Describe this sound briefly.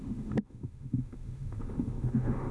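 Muffled underwater rumbling and knocking from water moving around a submerged camera.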